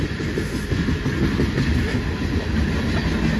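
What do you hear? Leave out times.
A freight train's covered hopper cars rolling past at close range: a steady rumble of steel wheels on rail with clickety-clack as the wheels pass over rail joints.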